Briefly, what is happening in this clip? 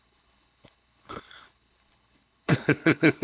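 A man laughing in two bouts of rapid, pulsing "ha-ha" laughter.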